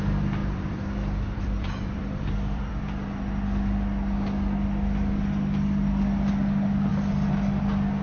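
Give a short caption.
Steady low engine hum over a road-traffic rumble, with a few faint clicks.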